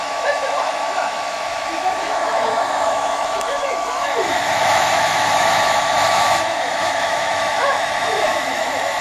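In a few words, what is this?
hairdryer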